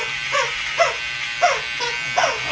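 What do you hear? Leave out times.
Electric beard trimmer buzzing steadily as it cuts through a thick beard, pulling at the hairs.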